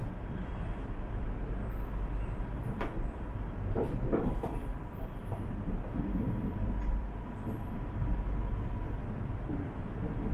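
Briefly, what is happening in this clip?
Running noise inside a KTM Class 92 electric multiple unit in motion: a steady low rumble of wheels on the rails, with a steady high tone and occasional clicks.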